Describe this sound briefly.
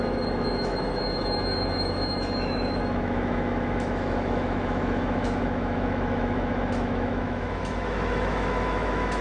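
NJ Transit GP40PH-2B diesel locomotive running steadily at a station.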